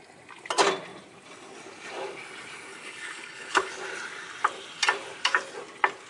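Diced raw chicken dropped into a hot saucepan starts to sizzle, with one loud clatter about half a second in. Then a wooden spoon stirs the chicken, knocking sharply against the pan about six times.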